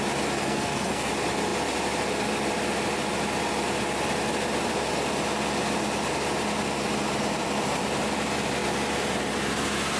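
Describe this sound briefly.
Cessna 172 Skyhawk II's four-cylinder Lycoming engine and propeller running steadily in flight, heard inside the cabin: an even hum of several low tones over a rush of air.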